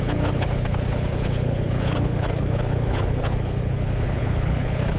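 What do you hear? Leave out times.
Royal Enfield Hunter 350's single-cylinder engine running steadily on the move, with wind noise over the helmet chin-camera microphone.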